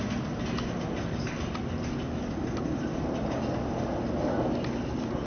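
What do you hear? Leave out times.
Steady rumble of street traffic.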